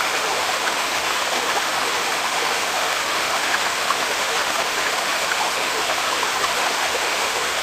Berkeley - Wild Cat creek 3. - lake Anza
creek running gently alongside some cave like formations